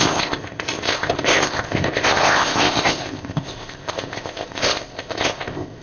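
Paper gift wrapping being unrolled and unfolded by hand, crinkling steadily and loudest around the middle, then a few separate sharp crackles near the end.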